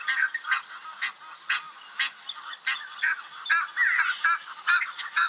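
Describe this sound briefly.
A flock of birds calling.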